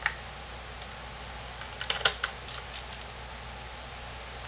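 A few light clicks and taps of a Phillips screwdriver and fingers on a Dell Inspiron E1505 laptop's plastic base while the optical-drive screw is undone. There is one click just after the start and a cluster of clicks about two to three seconds in, over a faint steady hum.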